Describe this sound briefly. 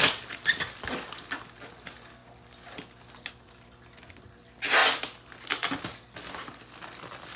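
Clear plastic air-column cushion packaging crinkling and rustling as it is handled and pulled open, in irregular bursts.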